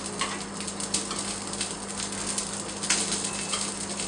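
A spoon stirring tomato raita in a ceramic bowl: wet mixing of yogurt and tomato with a few light clicks and scrapes of the spoon against the bowl, over a low steady hum.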